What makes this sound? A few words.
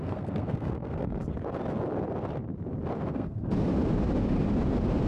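wind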